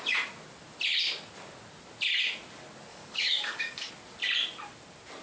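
Caged pet parakeets giving short, repeated chirps, about one a second, with a few quicker ones bunched together around three and a half seconds in.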